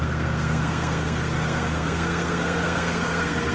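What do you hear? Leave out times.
Land Rover Discovery TD5's five-cylinder turbodiesel engine running steadily under load while its mud tyres spin in deep mud, the vehicle stuck and not moving forward.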